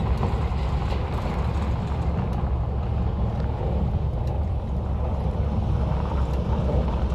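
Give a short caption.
2001 Dodge Ram 3500 utility truck running as it is driven around at low speed, a steady low engine rumble.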